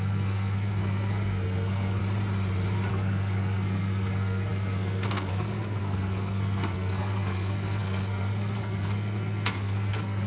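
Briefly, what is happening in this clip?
Heavy-equipment diesel engine of a logging excavator running steadily at constant revs, with a few brief clicks or knocks.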